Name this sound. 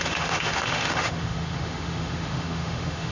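applause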